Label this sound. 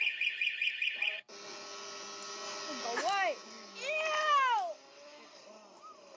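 fire alarm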